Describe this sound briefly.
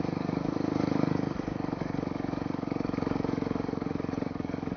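Dirt bike engine running close by on a trail ride.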